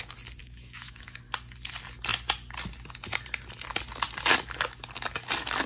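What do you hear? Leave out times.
Foil wrapper of a Pokémon trading-card booster pack being torn open and crinkled by hand.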